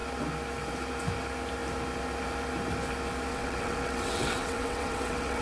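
Steady electrical hum made of several even tones over faint room noise, with a faint hiss about four seconds in.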